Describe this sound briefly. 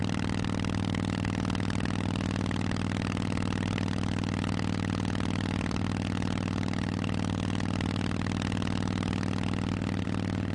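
Harley-Davidson Forty-Eight's 1200 cc air-cooled V-twin running through Vance & Hines exhausts, pulling at a steady speed.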